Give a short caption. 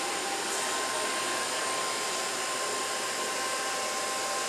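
Okuma Cadet LNC-8C CNC lathe powered up and running.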